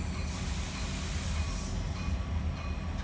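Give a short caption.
Locomotive heard from inside its cab as it rolls slowly along the track: a steady low engine drone throughout.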